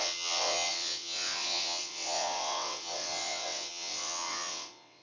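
Titan Capspray 95 HVLP turbine sprayer spraying wood stain: a steady hiss of air and spray that dips briefly about once a second and cuts off near the end.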